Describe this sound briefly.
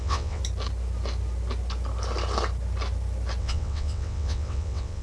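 A person chewing crunchy Japanese pickles (tsukemono) close to the microphone: irregular crisp crunching clicks.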